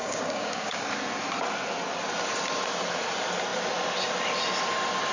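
Handling noise on a handheld camera's microphone: two sharp knocks about a second in and a few lighter clicks, over steady hiss.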